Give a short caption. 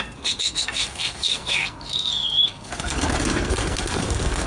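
A run of sharp clicks and rattles as the wire-mesh pigeon loft is opened.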